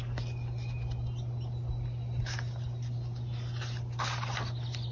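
Steady low hum with faint paper rustles of a picture-book page being turned, a few seconds in.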